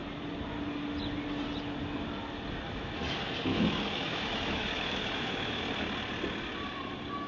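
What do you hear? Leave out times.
Street traffic: vehicle engines running.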